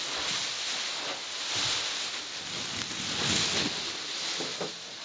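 Continuous crinkly rustling of a disposable protective coverall and plastic dust-tent sheeting as the wearer moves and brushes through them, a little louder about two seconds in and again past the middle.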